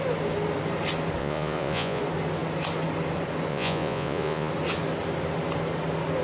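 Kitchen knife slicing lemongrass stalks on a wooden cutting board: sharp, separate chops at an uneven pace, roughly one a second.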